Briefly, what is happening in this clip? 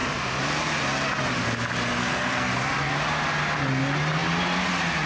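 Lada Zhiguli saloon's engine revving up and down repeatedly as the car is driven hard through a slalom course, with tyre noise on wet tarmac.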